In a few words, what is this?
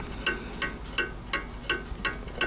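mantel clock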